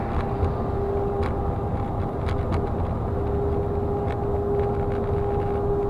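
Steady driving noise inside a moving vehicle's cabin: a low engine and road rumble with a constant whine, and a few light clicks or rattles.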